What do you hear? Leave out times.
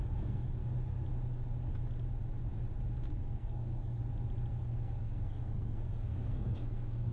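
Western Star truck's diesel engine and road noise heard from inside the cab while driving: a loud, steady low drone.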